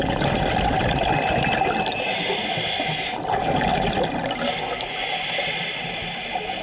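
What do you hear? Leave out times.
Scuba regulator breathing underwater.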